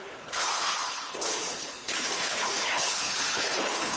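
Floor hockey play: hockey sticks clacking against each other and striking the ball or puck, about six sharp hits, each ringing on in the large gymnasium.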